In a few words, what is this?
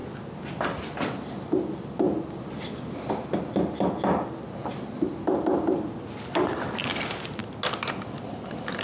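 ratchet wrench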